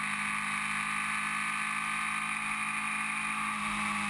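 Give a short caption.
Formula Vee race car's air-cooled Volkswagen 1200 cc flat-four engine at racing load, heard from on board. It runs steady at high revs.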